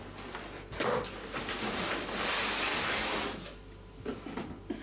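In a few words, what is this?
cardboard box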